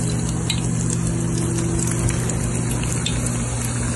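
Doughnuts frying in oil heated to 350 °F: a steady sizzle with scattered small pops and crackles. A low steady hum runs underneath.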